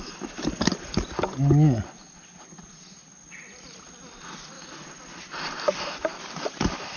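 Steady high-pitched drone of insects, with scattered light clicks from handling the fishing line and float. A short vocal sound comes just before one and a half seconds in.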